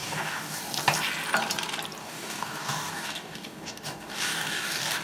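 Wooden spoon stirring and scraping a yogurt masala around a whole chicken in a metal pressure cooker, with irregular scrapes and light knocks over a steady low sizzle of frying.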